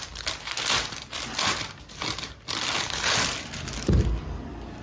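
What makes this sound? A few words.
plastic bag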